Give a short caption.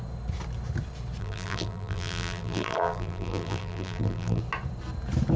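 Tarot cards being swept up off a cloth-covered table and gathered into a pile: scattered soft slides and light taps of card on card.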